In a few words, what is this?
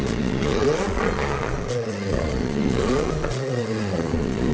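car engine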